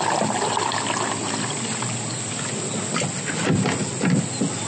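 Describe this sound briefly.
Palm sap (tuak) poured from a plastic jug into a plastic bottle, splashing and trickling, with scattered knocks and clicks from the plastic containers being handled.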